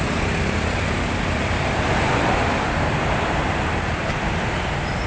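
Steady noise of heavy road traffic: motorcycles and cars passing close by, engines running and tyres on the road.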